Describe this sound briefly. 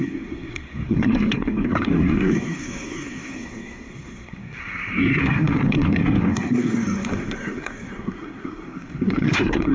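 Scuba diver breathing through a regulator underwater.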